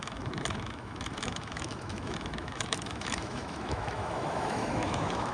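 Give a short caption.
Street ambience with passing road traffic.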